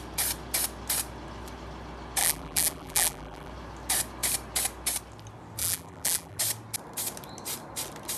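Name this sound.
spray can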